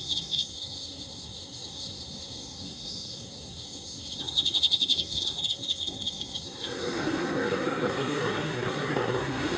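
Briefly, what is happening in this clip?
Crickets chirping in fast trills.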